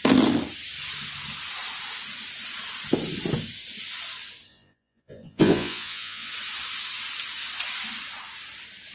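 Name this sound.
air tool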